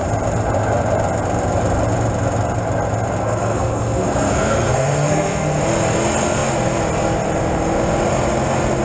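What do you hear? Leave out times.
A B-Modified dirt track race car's V8 engine, heard from inside the cockpit while lapping. Its pitch rises and falls several times as the car accelerates and backs off.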